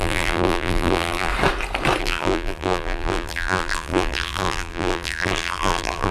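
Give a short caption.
Ice chunks coated in matcha and milk powder being bitten and chewed close to the microphone.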